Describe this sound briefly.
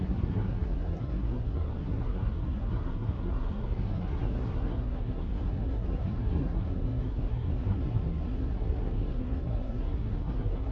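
Steady rumble of road and tyre noise from a car driving through town, with wind buffeting the microphone.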